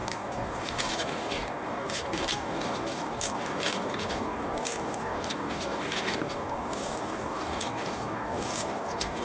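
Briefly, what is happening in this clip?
Glued black gasket strip being peeled by hand off a plastic speaker mount, the heat-softened adhesive letting go in many small irregular crackles and ticks over a faint steady hiss.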